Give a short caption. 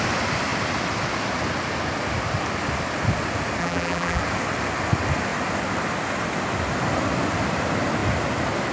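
Ocean surf: a steady rush of waves breaking and washing up a sandy beach. A few brief low thumps stand out.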